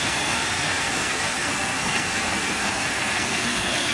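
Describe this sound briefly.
Bottling and canning line running: conveyors and filling machinery making a steady, even mechanical noise.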